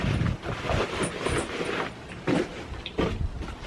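Cloth rustling and soft handling knocks as a fabric gas mask bag is searched by hand, over a steady low rumble.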